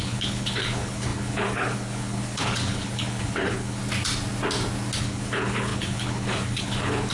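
Computer keyboard typing: irregular key clicks, a dozen or more, over a steady low hum.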